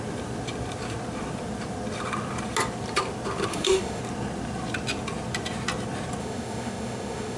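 A handful of sharp clicks and taps, the two loudest about a second apart, from a calico cat's claws and paws on a slatted wooden bench as it shifts into a stalking crouch, over a low steady background hum.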